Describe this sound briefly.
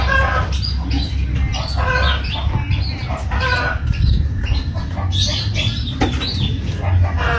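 Caged birds in an aviary chirping and calling: short high chirps throughout.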